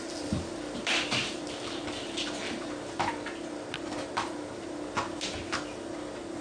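Scattered scuffs, rustles and light clicks of Bengal kittens rolling and pawing on a hard floor, over a steady low hum.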